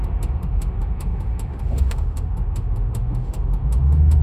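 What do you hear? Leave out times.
Car engine and road rumble heard from inside a moving car.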